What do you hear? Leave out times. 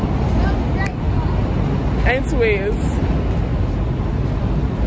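Steady low rumble of city street traffic.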